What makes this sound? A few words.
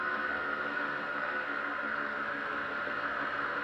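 paramotor engine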